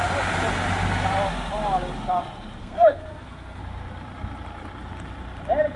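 Engine of a blue Ford farm tractor running steadily as the tractor drives past close by, then fading as it pulls away about one and a half seconds in.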